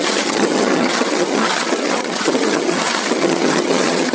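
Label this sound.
fireworks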